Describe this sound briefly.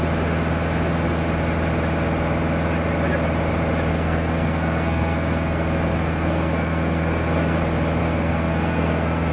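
Light touring aircraft's engine droning steadily in cruise, heard from inside the cabin, with an even pitch and level throughout.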